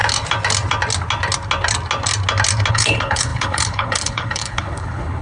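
Socket ratchet clicking rapidly and evenly as it backs out the 14 mm alternator mounting bolt, stopping about five seconds in.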